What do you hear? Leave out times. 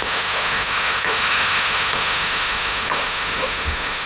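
Chopped tomatoes sizzling loudly in hot oil in a metal wok, being sautéed and stirred with a metal spoon that scrapes and clicks against the pan.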